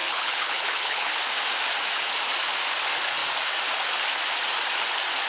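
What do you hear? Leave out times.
Small rocky trout creek rushing steadily over a shallow riffle.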